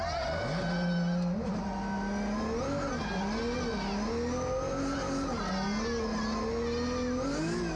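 Drift car's engine revving up and down hard, the pitch rising and falling again and again as the car is held in a slide, with tyres squealing.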